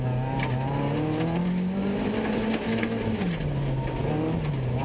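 Dirt-track race car's engine heard from inside the cockpit, revs climbing for about three seconds, falling away sharply, then climbing again near the end.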